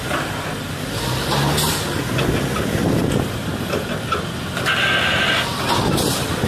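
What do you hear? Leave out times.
Diesel engines of mobile cranes running steadily under lifting load, with occasional sharp metallic knocks.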